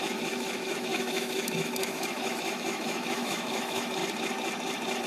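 Electric ice cream maker's motor running with a steady, even hum as the paddle churns the nearly set, thickened ice cream in its frozen bowl.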